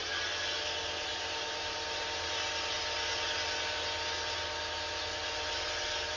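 A pressure washer spraying through a four-nozzle undercarriage cleaner attachment: a steady hiss of water jets over the hum of the washer's pump motor. The motor spins up as the spray starts and winds down just before the end, when the spray stops.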